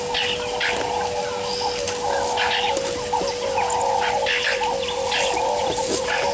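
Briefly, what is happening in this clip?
Steady chorus of frogs at a waterhole, a constant tone with a pulsing trill under it, overlaid by many short, high bird chirps.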